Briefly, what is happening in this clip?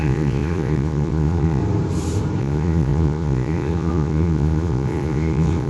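A steady low hum of room noise.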